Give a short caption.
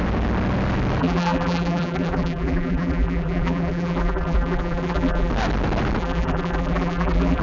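Monster truck engine running while driving, heard loud and overdriven from inside the cab, with a steady low drone and a few knocks as the truck rolls over the ground.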